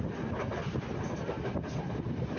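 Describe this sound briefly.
Passenger train running along the track, heard from an open carriage doorway: a steady rattle and rumble of the wheels on the rails with irregular clickety-clack over the joints.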